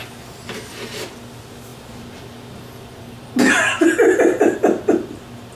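A person's voice breaking suddenly into a quick run of about ten short bursts that lasts under two seconds, with one more short burst near the end, over a faint steady hum.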